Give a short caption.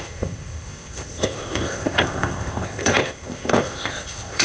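Handling noise from a phone carried while walking: a steady low rumble with about six sharp clicks or knocks scattered through it.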